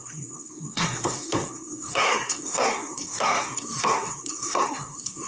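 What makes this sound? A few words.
knocking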